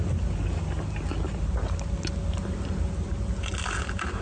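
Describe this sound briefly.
Close-up eating sounds: quiet chewing.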